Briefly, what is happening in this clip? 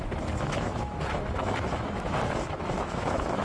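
Strong coastal wind buffeting the microphone in loud, uneven gusts, over the rush of a rough sea breaking on rocks.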